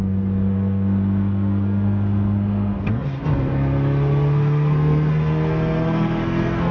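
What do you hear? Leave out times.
Nissan 240SX (S14) engine heard from inside the cabin while driving.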